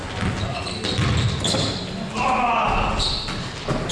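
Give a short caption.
Basketball players calling out to each other, voices echoing in a large gym, with a basketball thudding on the hardwood floor as it is dribbled, over and over.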